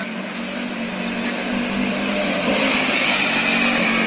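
Student Formula race car's engine running as the car drives past close by, growing louder about two and a half seconds in with a rising hiss over the steady engine note.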